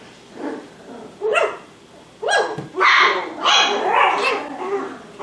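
Two seven-week-old poodle puppies barking as they play-fight. A few single high yips come first, then from about three seconds in a quick, loud run of puppy barks.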